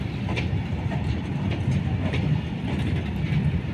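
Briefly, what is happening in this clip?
Long freight train of flat wagons rolling slowly past: a steady low rumble of wheels on rail.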